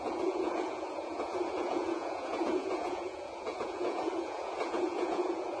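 Bangladesh Railway intercity passenger coaches rolling past on the adjacent track: a steady rumble of wheels on the rails with a continuous fine clatter.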